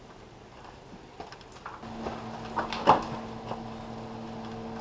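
Scattered clicks and knocks of hand work on a motorhome's rear cap, with one sharp knock, the loudest, a little past halfway. A steady low hum starts about halfway through and carries on.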